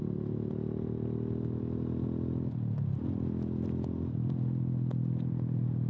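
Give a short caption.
Suzuki Gixxer's single-cylinder engine through an aftermarket Yoshimura exhaust, running under way.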